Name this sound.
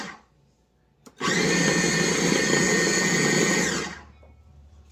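food processor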